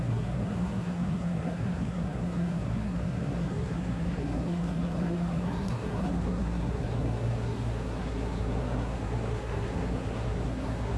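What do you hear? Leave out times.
Piston engine of a light high-wing aircraft droning steadily, heard from inside the cabin.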